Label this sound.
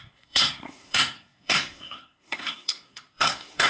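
blacksmith hammer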